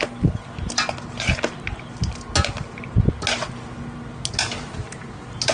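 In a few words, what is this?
chopsticks on bowl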